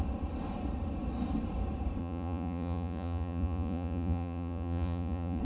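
Steady low rumble of a passenger train running along the track, heard from on board.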